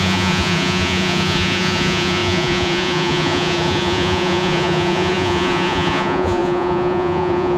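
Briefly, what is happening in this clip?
Two-stroke 1953 Detroit Diesel engine running steadily, driving a Corley circular sawmill.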